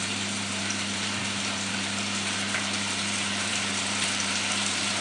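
Potatoes frying in oil in a pan, a steady sizzle over a low steady hum.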